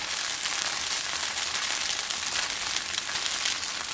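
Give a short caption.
Oil sizzling and crackling steadily under a sama-rice dosa on a hot flat griddle (tawa) as it fries crisp.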